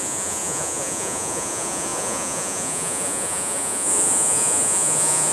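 Steady high-pitched drone of summer insects, which gets louder with a step about three and a half seconds in, over a faint even outdoor background noise.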